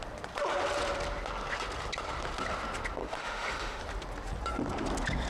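Badminton rally: a quick, irregular exchange of sharp racket strikes on the shuttlecock, with short shoe squeaks on the court floor, the loudest around half a second in and near the end.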